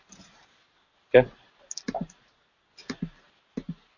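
A few sparse keystrokes on a computer keyboard, quick taps in small clusters, as a typo in typed notes is corrected.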